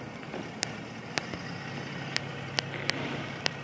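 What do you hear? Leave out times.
Cabin cruiser's single inboard engine running steadily as the boat backs through a sheet of thin harbour ice about two inches thick.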